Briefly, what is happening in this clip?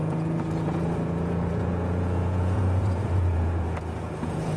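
Porsche 911 Carrera 3.2's air-cooled flat-six engine, heard from inside the cabin, pulling hard through the gears on a timed run: the engine note climbs, drops back at each gear change, and climbs again several times, easing off and on for corners.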